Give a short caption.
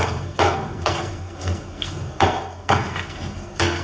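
A spoon mixing a thick mashed-potato mixture in a plastic bowl.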